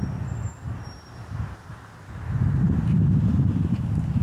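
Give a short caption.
Storm wind gusting across a phone's microphone in irregular low surges.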